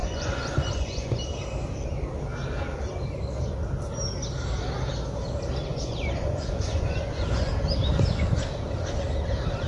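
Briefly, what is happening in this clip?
Outdoor ambience.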